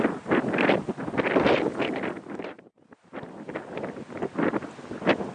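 Wind buffeting the camera microphone in irregular gusts, dropping out to near silence for about half a second midway where the recording cuts.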